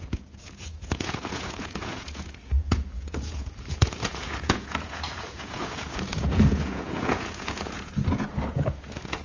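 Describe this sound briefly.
Gym chalk blocks and loose chalk powder being crushed and crumbled by hand: continuous irregular, crisp crunching and crumbling.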